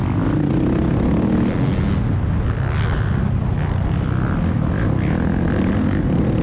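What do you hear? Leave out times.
Dirt bike engine revving hard and backing off again and again as the rider accelerates, shifts and slows around the track, heard up close from the riding bike. Wind buffets the microphone.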